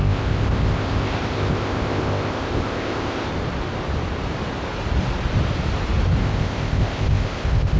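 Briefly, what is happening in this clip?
Heavy sea surf washing and breaking against rocky cliffs, a continuous rushing noise, with gusty wind buffeting the microphone in low rumbles.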